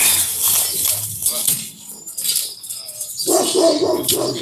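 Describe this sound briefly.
A steel digging bar striking into rocky soil in a post hole, with several sharp knocks.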